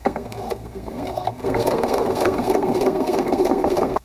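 Domestic sewing machine stitching through plastic boning and fabric: a few light clicks in the first second, then the machine starts slowly and runs steadily from about one and a half seconds in.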